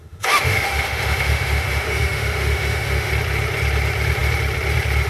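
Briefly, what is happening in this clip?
Suzuki GSX400 Impulse inline-four on its stock muffler.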